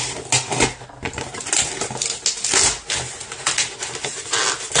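A shipping parcel being pried and torn open by hand: an irregular run of clicks, crinkles and snaps of the packaging, with sharper snaps about halfway and near the end.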